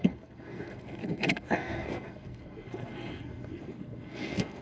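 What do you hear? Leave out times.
Knife cutting strips from a porgy on a kayak's plastic deck board: scattered sharp taps and scraping sounds as the blade slices through skin and flesh against the board.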